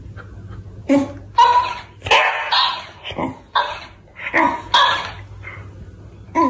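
Shiba Inu giving short barks and yips, about eight in quick succession, then a drawn-out wavering whine starting near the end.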